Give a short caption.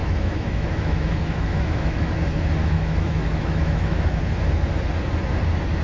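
MAN ND323F double-decker bus running: a steady low engine drone with road noise that swells and eases as it drives.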